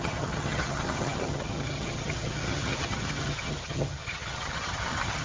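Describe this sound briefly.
Wind rushing over the microphone of a camera carried by a skier on a downhill run, with the skis scraping and hissing over packed snow.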